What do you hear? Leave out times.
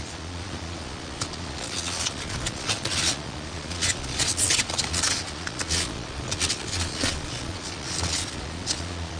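Stickers being peeled from sticker sheets and pressed onto a planner page with metal tweezers: irregular small clicks, taps and paper rustles over a low steady hum.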